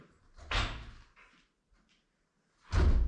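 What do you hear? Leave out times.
Wooden framing lumber knocking and clattering in a series of short knocks.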